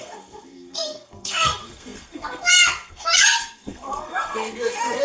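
A young child's high-pitched squeals and laughter, loudest in three bursts about one and a half, two and a half and three and a half seconds in, with a lower adult voice near the end.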